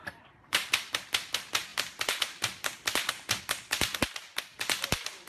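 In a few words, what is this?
whip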